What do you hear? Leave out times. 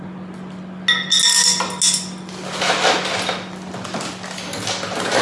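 Ice cubes clattering and clinking into a glass bowl in several irregular bursts, each with a short glassy ring.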